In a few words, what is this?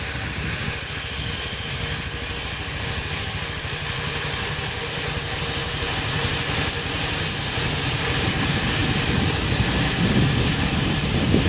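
steam locomotive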